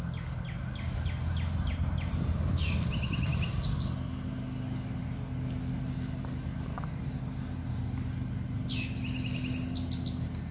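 Small birds chirping: a quick run of high chirps, then a short trilled call twice, over a steady low hum.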